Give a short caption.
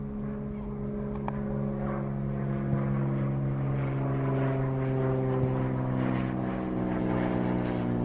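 A distant engine drone at one steady pitch with several overtones, growing gradually louder.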